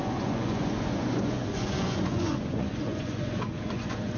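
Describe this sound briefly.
Feller buncher running under load. Its diesel engine and hydraulics give a steady low hum and a whine that shifts in pitch now and then, as the disc saw head cuts through snowy trees, with sharp cracks of wood and branches.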